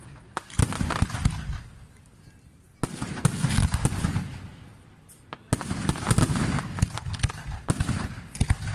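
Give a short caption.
Aerial fireworks display: shells bursting in rapid, crackling reports with deep booms.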